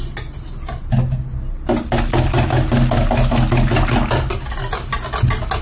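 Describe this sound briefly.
Wire whisk beating crêpe batter in a stainless steel bowl, the wires ticking rapidly against the metal as the lumps are whisked out.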